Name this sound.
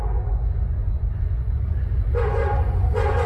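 train horn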